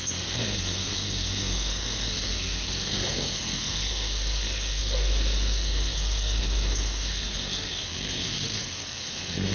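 Hummingbirds giving short, high-pitched chip calls: a sharp chip under half a second in, another about 6.5 seconds in, and faint twittering in between. A soft low bump comes near the end.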